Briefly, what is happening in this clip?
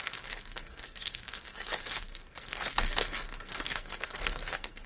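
A small clear plastic baggie of diamond painting drills being squeezed and worked between the fingers: continuous irregular crinkling of the plastic and the drills shifting inside.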